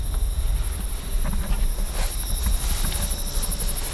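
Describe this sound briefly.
Wind buffeting the microphone.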